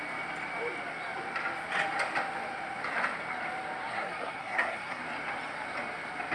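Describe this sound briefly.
Demolition-site noise: a steady machinery drone under background voices, with scattered sharp knocks.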